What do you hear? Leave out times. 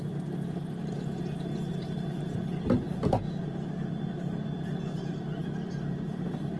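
A spatula scraping and tapping against a mixing bowl and a metal baking pan while cream is spread over fruit.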